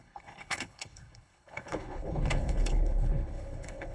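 A few sharp clicks, then the car's 77 kW engine starts about two seconds in, briefly louder before settling into a steady idle.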